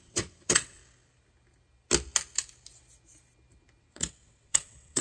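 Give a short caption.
Sharp, irregular clicks and ticks of a small hand blade chipping hardened old solder rosin off a potentiometer's metal terminal lug.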